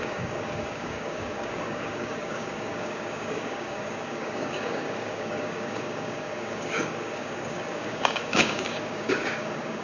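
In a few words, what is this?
hand taps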